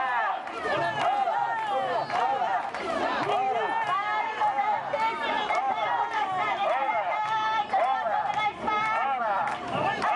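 Many women's voices chanting and shouting together as they carry a portable shrine (mikoshi), a dense, continuous crowd chant.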